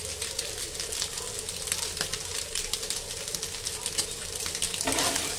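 Soya chunks sizzling in a little hot oil on an iron tawa: a steady fine crackle of tiny pops, with a steady low hum underneath.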